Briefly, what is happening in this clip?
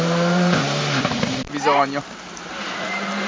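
Rally car engines revving hard, the pitch climbing and dropping with each gear change, as cars come past one after another on a wet tarmac stage. One of them is a Ford Fiesta rally car. There are about three loud passes, with short lulls between them.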